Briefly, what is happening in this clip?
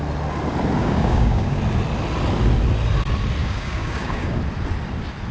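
Road traffic noise: vehicles passing.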